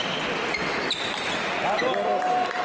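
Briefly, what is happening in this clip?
Table tennis balls clicking off bats and tables in rallies: a rapid, irregular patter of sharp ticks from several tables playing at once.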